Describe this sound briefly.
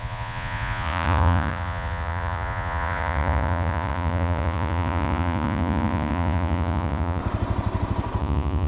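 Suzuki DR-Z400S's single-cylinder four-stroke engine idling steadily.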